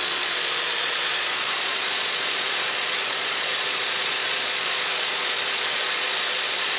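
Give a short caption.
Handheld belt sander mounted upright in a stand, running steadily while a piece of wood is pressed against the moving belt and sanded. It is a continuous whine whose pitch shifts slightly now and then.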